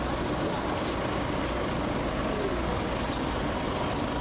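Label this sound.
street traffic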